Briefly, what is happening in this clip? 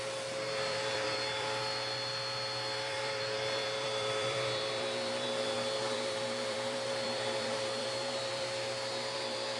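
Two-speed random orbital sander running steadily while sanding a wooden board: a continuous whirring hiss with a steady whine.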